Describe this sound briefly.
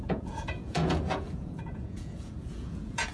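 Steel tyre bars clanking as they are worked in at the bead of a truck tyre on an aluminium rim: several sharp metallic knocks.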